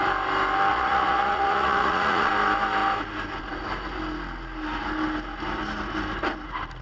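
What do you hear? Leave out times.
1965 Plymouth Barracuda race car's engine under hard acceleration, heard from inside the stripped cabin.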